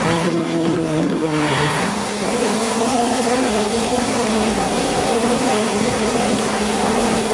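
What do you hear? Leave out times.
3DR Solo quadcopter's electric motors and propellers droning steadily, heard from its onboard camera.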